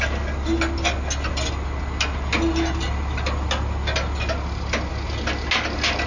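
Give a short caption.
Dump truck engine idling steadily, with scattered metallic clinks from the chains, shackles and wrench on the turnbuckles.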